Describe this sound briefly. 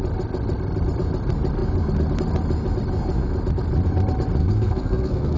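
Aprilia RS 125's two-stroke single-cylinder engine running under the rider, its revs rising and falling several times as the bike is ridden.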